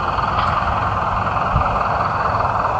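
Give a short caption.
Farm machinery engine, likely a tractor, running steadily.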